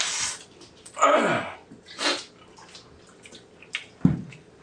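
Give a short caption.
Close-miked eating sounds: spicy cold bibim-myeon noodles slurped in a few long noisy pulls, with wet chewing and mouth clicks between them.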